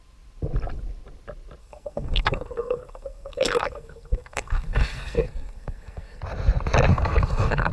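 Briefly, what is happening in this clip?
Water splashing and gurgling around a camera moving in and out of lake water during a freedive, heard as irregular muffled bursts.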